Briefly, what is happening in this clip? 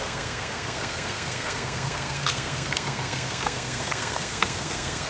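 Steady rain falling in a thunderstorm, an even hiss with a few sharp ticks scattered through it.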